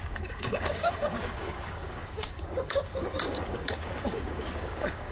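Water splashing as a paddler tips out of a bark canoe into the pond, with four sharp slaps of water about half a second apart near the middle. A voice calls out about half a second in.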